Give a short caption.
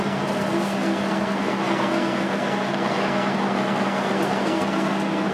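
Volvo B10BLE bus on the move, heard from inside the saloon: its engine cooling fan 'hoovering', a steady vacuum-cleaner-like drone held at one pitch, with a fainter higher whine that comes and goes over the running of the bus.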